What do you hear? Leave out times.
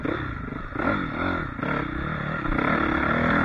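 Suzuki RM-Z450 four-stroke single-cylinder dirt bike engine revving up and dropping off again and again as the throttle is worked over rough trail, with frequent knocks and rattles.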